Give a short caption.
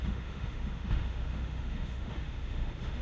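Cessna 172's piston engine and propeller running at a steady low drone, heard from inside the cabin, with a few faint rattles.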